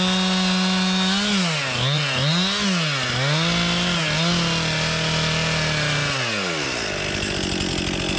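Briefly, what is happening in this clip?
Chainsaw revving up into cuts and dropping back between them, cutting wood.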